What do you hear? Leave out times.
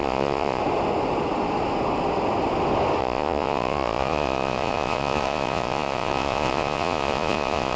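Electric motor and propeller of a SkyZone Theer FPV flying wing whining in flight over a rush of wind, as picked up on board.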